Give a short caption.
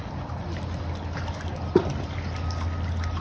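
Pool water sloshing and splashing as a man wades about and pushes an inflatable pool float, with scattered short splashes.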